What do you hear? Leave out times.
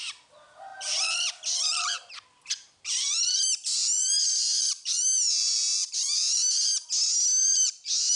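Juvenile long-tailed shrike giving its loud begging call (loloan).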